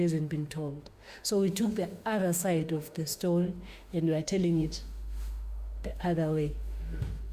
I had been witnessing Thembi training a group of young dancers upstairs for a while; now we are in Thembi’s office, and the light is fading quickly outside. Somewhere in the emptying building, you can still hear someone practicing, singing… while Thembi beautifully relates many of her experiences as a women artist. Here she describes to me her new production and especially the history it relates…
Thembi Ngwabi was trained as an actress at Amakhosi and also become a well-known bass guitarist during her career; now she’s training young people as the leader of the Amakhosi Performing Arts Academy APAA.
The complete interview with Thembi Ngwabi is archived at:
29 October 2012, ~18:00